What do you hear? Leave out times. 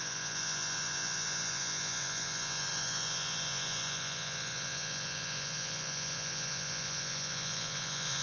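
Small liquid-circulation pump running steadily, a machine whine of many steady tones over a hiss.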